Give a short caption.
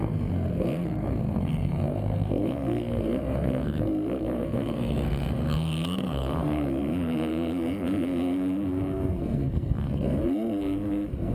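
2012 Kawasaki KX250F four-stroke single-cylinder engine ridden hard on a motocross track, its pitch repeatedly climbing under throttle and dropping back as the rider shifts and rolls off.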